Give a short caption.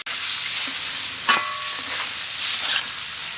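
Raw rice sizzling loudly as it is stir-fried in a hot wok, with a spatula scraping and stirring against the pan.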